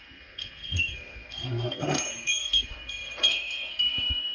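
Metal-tube wind chimes jangling and ringing, their tubes knocked again and again as an arm pushes against them.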